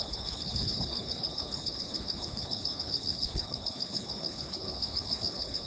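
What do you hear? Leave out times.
Summer night insect chorus: a continuous shrill trill that pulses rapidly. A low rumble runs beneath it, with a couple of brief soft bumps.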